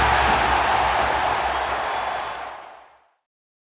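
A steady rushing noise with a low hum beneath it fades out and stops dead about three seconds in, leaving silence.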